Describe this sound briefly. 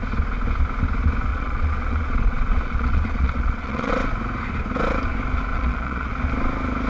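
Dirt bike engine running steadily at a fairly even pitch, picked up by a helmet-mounted camera, with a few sharp knocks and clatter from the bike over the rough trail.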